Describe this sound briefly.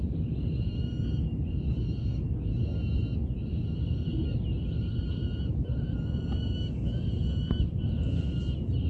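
An eagle calling in a long run of short, repeated high-pitched notes.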